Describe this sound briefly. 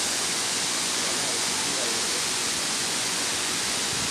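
Waterfall pouring down a rock face onto boulders: a steady, loud rush of falling water with no let-up.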